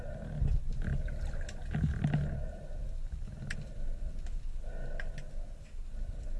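Underwater sound picked up by a diver's camera: a low rushing rumble of moving water, a mid-pitched hum that comes and goes every second or so, and scattered sharp clicks.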